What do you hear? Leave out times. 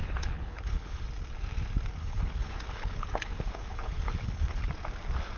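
Electric bicycle riding downhill on a trail: a steady low rumble of wind on the microphone and tyres rolling, with scattered small clicks and rattles.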